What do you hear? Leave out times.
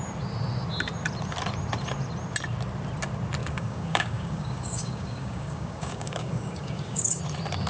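In-shell peanuts clicking and rattling against a stainless steel bowl as a Steller's jay picks through them and grips the rim.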